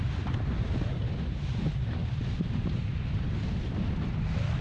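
Heavy wind buffeting the microphone on a boat under way: a loud, steady, low rumbling noise with no voices.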